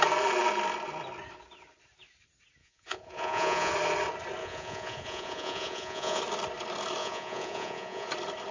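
Benchtop drill press motor running with a steady whine, then spinning down to a stop about a second in. About two and a half seconds in it is switched back on with a click and runs steadily again while the bit is pressed into a plastic pipe to pre-drill a hole.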